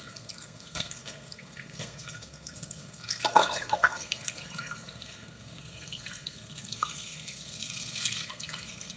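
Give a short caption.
Liquid is poured in a thin stream from a stainless steel cup into a stainless steel pot, trickling and dripping.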